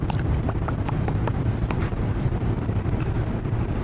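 Steady low hum of room and microphone noise, with a handful of light, irregular clicks in the first two seconds, like keys or a trackpad being tapped.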